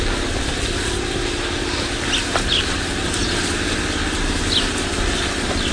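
Street ambience: a steady low traffic hum, with a few short bird chirps scattered over it.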